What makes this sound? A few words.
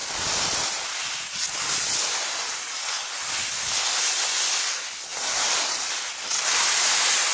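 skis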